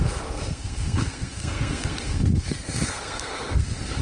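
Low rustling and soft thuds of footsteps moving through long grass, with one louder thud about two and a half seconds in.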